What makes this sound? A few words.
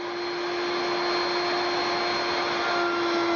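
router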